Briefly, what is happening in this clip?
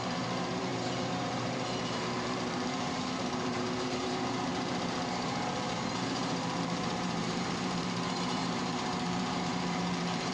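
Impact pulverizer grinding sawdust into powder, running steadily: loud, even machine noise with a steady hum.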